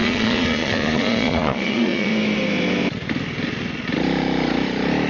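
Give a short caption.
Honda CRF300L's single-cylinder four-stroke engine running under way, its note rising and falling with the throttle, over a steady rush of wind and road noise.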